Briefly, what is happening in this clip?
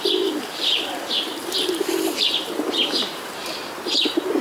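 Birdsong: repeated low cooing calls mixed with many quick, high chirps from small birds.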